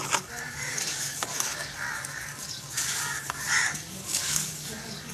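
Dry grey chalky lumps being crushed and crumbled by hand, with crisp crunches and sharp cracks over a crackle of sifting powder.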